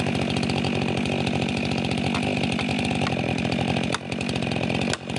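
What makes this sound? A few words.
chainsaw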